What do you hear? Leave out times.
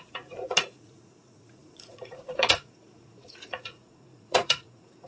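Wet raw turkey being handled on a metal roasting pan and wire rack: scattered short wet slaps, drips and clunks against the metal, about half a dozen of them, as the rinsed bird drains.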